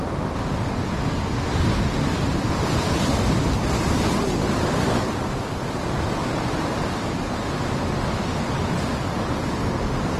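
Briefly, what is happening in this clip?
Ocean surf washing over a rocky shore, a continuous rush with wind on the microphone.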